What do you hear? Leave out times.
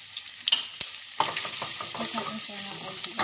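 Diced onion sizzling in hot oil in a stainless steel pot as it is sautéed, stirred with a wooden spoon. A steady high sizzle runs throughout.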